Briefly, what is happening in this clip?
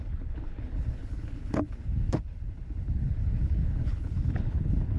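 Wind buffeting the camera microphone as a mountain bike rides fast down a dirt trail, a heavy steady rumble.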